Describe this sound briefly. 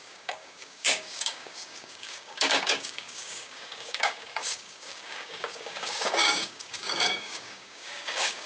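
Metal parts of a garden tractor's rear axle and brake drum clinking and knocking as they are handled by hand.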